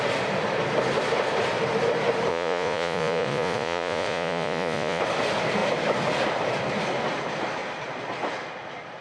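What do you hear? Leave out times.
A freight train of tank wagons and tank-container flatcars rolling past at close range.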